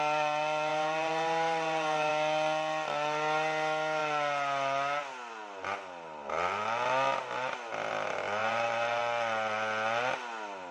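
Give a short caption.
Stihl MS 070 two-stroke chainsaw running at steady high revs while cutting into a large red sengon log.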